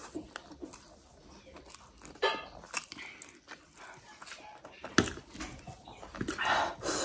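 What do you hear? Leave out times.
Close-up eating sounds of spicy Korean ramen noodles: slurping and chewing in short irregular bursts.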